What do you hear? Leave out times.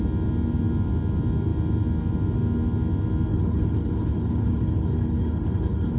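Jet engine noise heard inside the cabin of a Boeing 737-800 climbing out after takeoff. The CFM56 engines run loud and steady, a deep drone topped by several steady whining tones.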